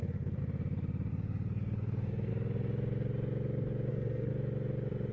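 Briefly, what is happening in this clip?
2009 Hyosung GV650's V-twin engine running as the bike cruises.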